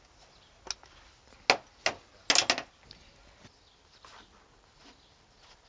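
A few sharp clicks and knocks, bunched between about a half and two and a half seconds in, from a caulking gun being worked and handled while laying a bead of silicone sealant, with a few fainter clicks later.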